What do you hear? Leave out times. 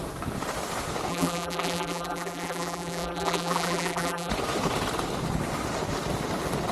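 Wind rushing over an action camera's microphone, mixed with skis hissing and scraping over packed snow on a downhill run. The rush grows steadily louder as the skier picks up speed.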